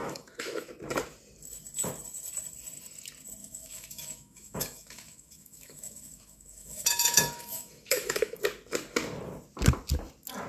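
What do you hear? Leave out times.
Kitchen dishes and utensils being handled and knocked together.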